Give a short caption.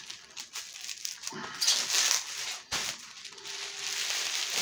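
Plastic wrapping crinkling and rustling as it is handled, with a few sharp clicks.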